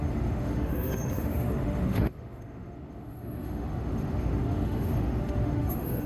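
Street traffic: cars and SUVs passing with a steady engine and tyre rumble, broken by a short loud thump about two seconds in, after which the rumble is quieter and slowly builds again.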